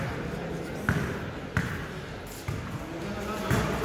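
A basketball being dribbled on a hard court: several sharp bounces, roughly a second apart, with voices behind.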